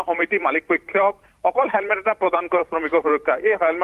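Continuous speech over a telephone line, sounding thin and narrow.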